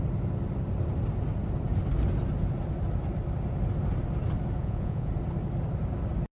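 Steady low rumble of a Kenworth T680 semi-truck's engine and tyres heard inside the cab at highway speed, with a couple of faint ticks; it cuts off abruptly into silence near the end.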